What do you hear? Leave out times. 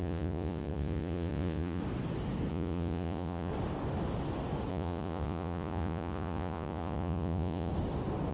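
Water rushing through the dam's bell-mouth spillway into its outlet channel.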